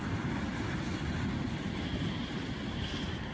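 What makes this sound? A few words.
sea waves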